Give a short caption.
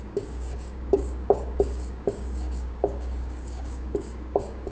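Marker pen writing on a whiteboard: a dozen or so light, irregular taps of the tip against the board, with faint scratchy strokes between them.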